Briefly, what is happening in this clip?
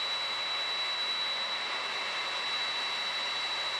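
Boeing 767-300's two turbofan engines running at idle as the airliner taxis slowly onto its stand: a steady high-pitched whine over a low hum, holding even throughout.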